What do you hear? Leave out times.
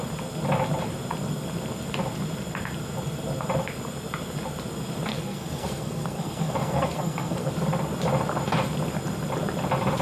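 Beef-brisket broth with rice cakes bubbling at a boil in a pot on a portable gas stove.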